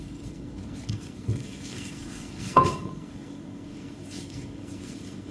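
Gloved hands folding and pressing a sheet of buttered dough on a silicone mat: two soft thumps, then one sharp clink with a short ring about three seconds in, over a steady low hum.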